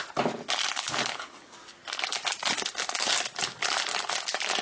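Foil blind bag crinkling as hands pull and work it open, a quick run of crackles with a short lull about halfway through.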